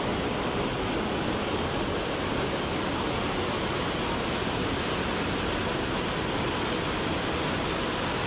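Rushing mountain water, such as a waterfall or torrent: a loud, steady rush with no rhythm or pitch.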